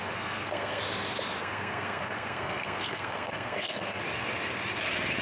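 Grey squirrel feeding at a ground feeder, with a few sharp clicks and cracks of seed hulls about three and a half seconds in. Faint woodland hiss throughout, with short, high bird chirps now and then.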